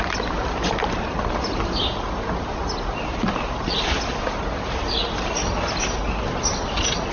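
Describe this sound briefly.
Outdoor garden ambience with birds chirping in the background, and a few soft knocks and rustles.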